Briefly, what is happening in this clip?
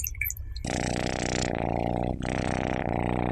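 Cat eating wet chicken and egg close up.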